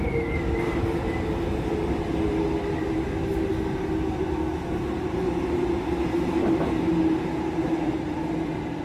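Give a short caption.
Inside an electric commuter train: the motor whine slowly falls in pitch as the train slows for a station.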